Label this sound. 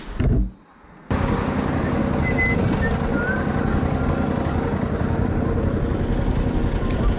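engine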